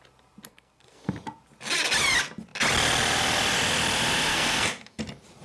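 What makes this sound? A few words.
cordless drill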